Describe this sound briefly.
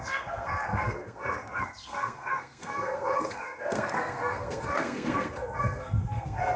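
Many short animal calls repeating one after another, over low thuds.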